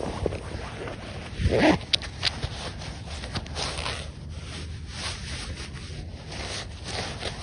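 Footsteps on grass and rustling from a handheld phone being moved around, with a louder thump about one and a half seconds in.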